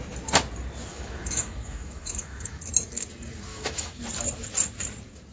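Wet clothes being handled and scrubbed with a laundry brush on a brick floor: a run of irregular short scratchy strokes and clicks.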